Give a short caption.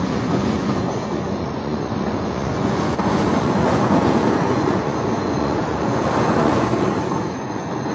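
Hitachi Rock (ETR 521) double-deck electric train pulling out of the station past the platform, its running noise growing louder as it gathers speed.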